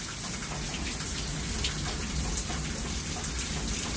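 Heavy rain falling steadily, a dense even hiss with scattered sharper ticks of single drops striking close by.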